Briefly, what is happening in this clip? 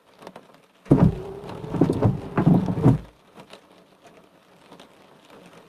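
Car windshield wipers on an intermittent setting.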